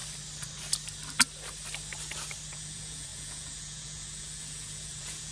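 Forest ambience: a steady high insect drone over a faint low hum, with a few short sharp clicks, the loudest about one and a half seconds in.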